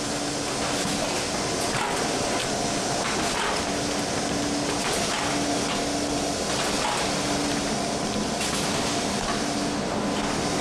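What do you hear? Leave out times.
Food-factory production-line machinery running: a steady hiss and hum with a tone that cuts in and out, and irregular sharp clicks and clacks.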